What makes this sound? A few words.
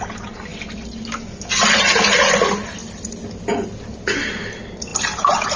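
pouring water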